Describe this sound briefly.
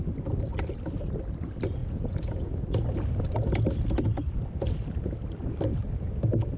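Wind buffeting the action camera's microphone, a steady low rumble, with scattered small clicks and knocks of hands working on a fishing hook and line.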